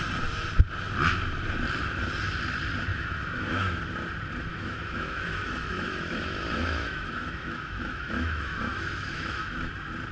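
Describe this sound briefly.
Motocross bike engine running steadily at idle.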